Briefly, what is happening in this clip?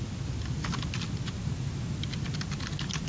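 Computer keyboard typing in bursts of rapid key clicks, broken by short pauses, over a steady low hum.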